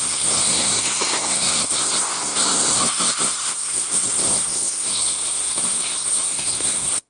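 Compressed-air blow gun hissing steadily as it blows sawdust out of a chainsaw's carburetor compartment. The air cuts off suddenly near the end.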